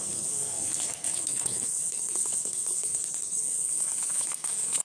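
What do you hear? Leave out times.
New paperback books handled by hand: pages riffling and covers rustling and tapping, heard as a few sharp taps and rustles over a steady hiss.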